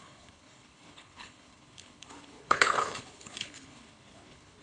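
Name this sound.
ladle and pot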